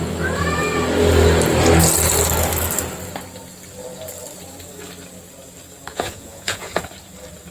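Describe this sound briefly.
Battered tempe slices sizzling in hot cooking oil as more pieces go into the frying pan.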